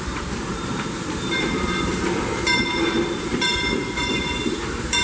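Disneyland Railroad narrow-gauge steam train passing with a steady low rumble. From about one and a half seconds in, several high squealing tones start and stop sharply about once a second, typical of wheel flanges squealing on a curve.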